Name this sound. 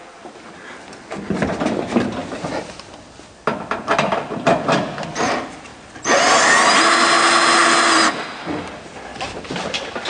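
cordless drill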